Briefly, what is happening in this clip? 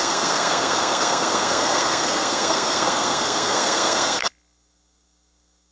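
Steady even hiss of background noise on an outdoor recording.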